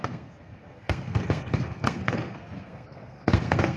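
Aerial firework shells bursting overhead in irregular sharp bangs, with a rapid cluster of reports about three and a half seconds in.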